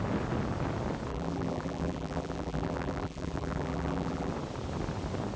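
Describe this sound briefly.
A heavy torrent of water plunging over a drop close by.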